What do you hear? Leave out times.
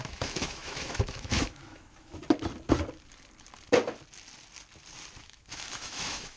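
A clear plastic bag crinkling as a radio-control transmitter is pulled from its small cardboard box and unwrapped.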